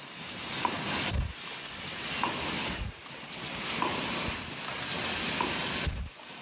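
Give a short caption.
MG-HC double-wall paper cup making machine running in its steady cycle.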